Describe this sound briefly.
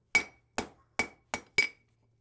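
Blacksmith's hand hammer striking red-hot iron on a steel anvil, bending the bar down over the anvil's edge.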